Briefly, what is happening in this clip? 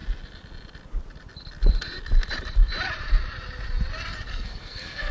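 Arrma Kraton RC truck's brushless electric motor whining, its pitch rising and falling with the throttle as it drives over dirt.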